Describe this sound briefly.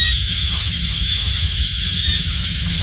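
Crickets trilling steadily in a continuous high chorus.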